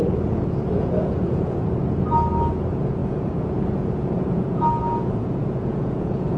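Two short two-note Windows alert chimes from a laptop, about two and a half seconds apart, each marking a PowerPoint error dialog popping up, over a steady background hum.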